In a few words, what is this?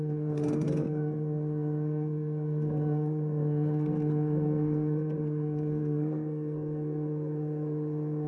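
excavator engine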